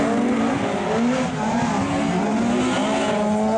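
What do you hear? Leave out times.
Rallycross cars racing, engines revving up and falling back again and again through gear changes.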